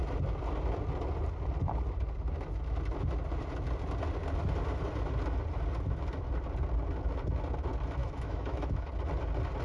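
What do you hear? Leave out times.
Heavy rain in a thunderstorm: a steady hiss of rain with frequent sharp drop hits over a low rumble.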